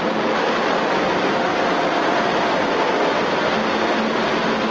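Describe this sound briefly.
Steady, even rushing background noise with faint steady hum tones, unchanging throughout.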